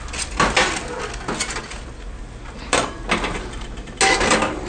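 Metal kitchen tongs clinking and scraping against a toaster oven's rack and tray as hot food is lifted out: several separate clatters a second or so apart.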